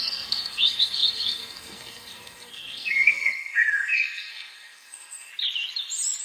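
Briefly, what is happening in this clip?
Songbirds singing and chirping, a dense run of short, varied whistled phrases and chirps from several birds.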